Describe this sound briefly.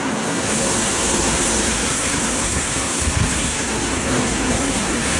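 Gantry car wash spraying the car.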